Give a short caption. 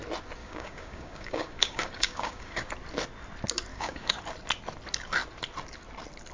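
Close-up eating sounds of a person chewing a mouthful of rice and dal eaten by hand: irregular wet smacks, clicks and small crunches throughout.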